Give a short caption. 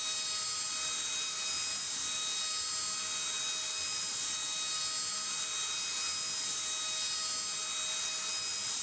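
High-speed CNC spindle driving a small end mill as it mills a round pocket in brass plate: a steady high-pitched whine with several steady tones over a hiss.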